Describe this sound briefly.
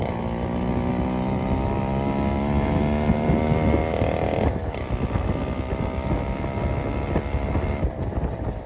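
Yamaha RX two-stroke single-cylinder motorcycle exhaust, heard close to its chrome silencer while riding at a steady speed.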